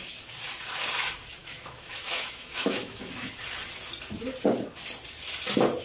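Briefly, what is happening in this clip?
Thin clear plastic bag crinkling and rustling in irregular strokes as hands open it and dig through the small motor, cable and screws inside.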